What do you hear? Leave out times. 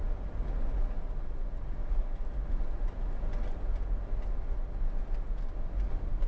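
Steady low rumble of a motorhome's engine and tyres on the road, heard from inside the cab while driving.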